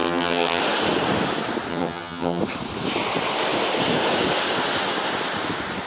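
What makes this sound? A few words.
ocean waves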